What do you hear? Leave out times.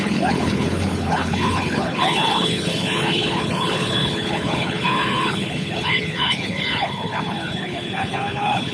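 Crowd of spectators shouting and whooping in short rising-and-falling cries, over the running engines of motorcycles.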